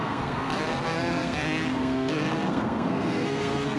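Yamaha YZ125 two-stroke dirt bike engine being ridden hard, its pitch climbing and dropping back in steps a few times as it revs through the gears.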